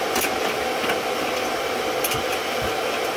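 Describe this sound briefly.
Steady fan hum from a running server rack.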